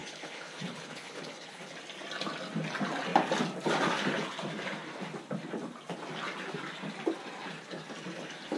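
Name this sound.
running water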